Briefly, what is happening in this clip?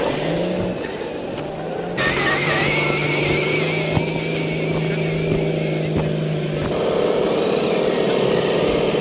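Electric motor and gear train of a radio-controlled scale crawler truck whining steadily under throttle. The pitch shifts a few times.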